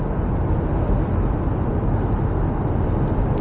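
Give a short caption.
Steady road and tyre noise inside the cabin of a 2024 Subaru Forester on the move, a low, even rumble with the engine in the background.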